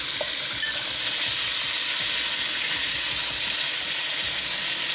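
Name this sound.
frying potatoes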